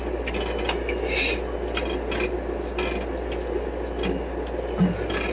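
Thick chicken stew heating in a pot on the stove, giving faint, irregular little pops and bubbles as it works up toward a simmer, over a low steady hum.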